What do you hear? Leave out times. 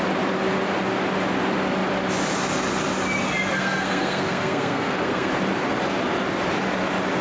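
Bombardier R62A subway train pulling out of a station and picking up speed along the platform.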